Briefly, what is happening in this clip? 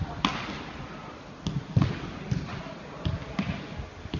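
A football being struck and caught in a goalkeeper handling drill: about a dozen sharp knocks at uneven spacing.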